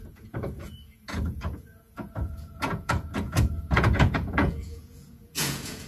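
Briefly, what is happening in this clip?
Clothes hangers clicking and knocking against a wall display rail as garments are hung and rearranged, in irregular clacks.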